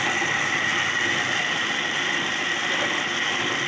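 Electric mixer grinder's motor running steadily at full speed, spinning a glass jar of raw meat being minced for kofta. It gives a rough whirr with a constant high whine over it.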